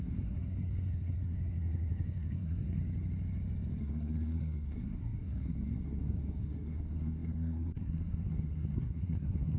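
Harley-Davidson Street Bob's Milwaukee-Eight V-twin engine running as the motorcycle is ridden, a steady low rumble of firing pulses with a short dip in level about eight seconds in.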